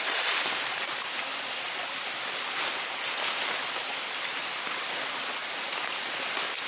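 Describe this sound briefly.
Nylon tent fabric rustling and crinkling as it is unfolded and spread out by hand.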